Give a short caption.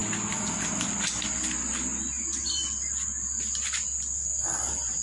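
Kittens eating shredded meat from a plastic tray, with many small wet chewing and smacking clicks, over a steady high insect drone and a few bird chirps.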